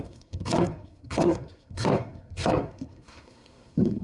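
A kitchen knife chopping a white Japanese leek into chunks on a wooden cutting board: five even cuts, about one and a half per second, each ending in a knock on the board. The chopping stops after about three seconds.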